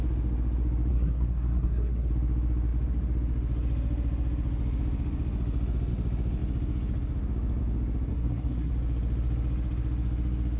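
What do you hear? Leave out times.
Kawasaki Ninja 300's parallel-twin engine running steadily at low revs as the motorcycle rolls slowly along.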